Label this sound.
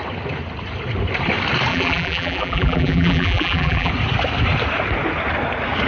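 sea waves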